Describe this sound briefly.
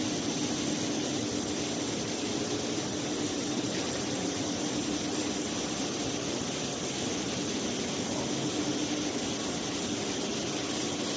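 Steady machinery noise from a running welding-wire drawing and copper-coating line: an even hiss with a constant hum.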